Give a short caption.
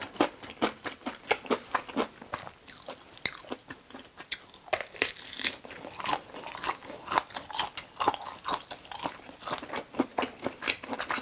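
Close-miked chewing of a mouthful of kimchi cream fried rice with the mouth closed: a steady stream of small wet mouth clicks and smacks.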